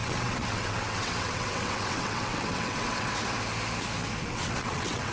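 A truck's diesel engine running steadily, a constant low hum under general street noise, with a few faint rustles and clicks of a canvas tarp being handled.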